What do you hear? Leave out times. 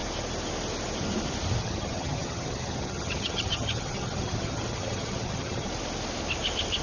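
Insects chirring in the open countryside.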